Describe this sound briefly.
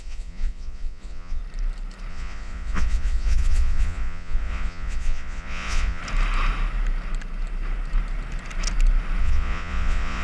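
Wind buffeting a helmet-mounted camera on a mountain bike at speed, with the tyres rolling over a dirt trail and sharp knocks as the bike hits bumps.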